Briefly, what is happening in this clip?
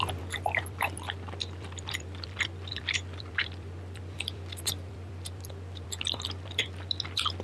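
A person chewing food close to the microphone, with many short smacking mouth clicks.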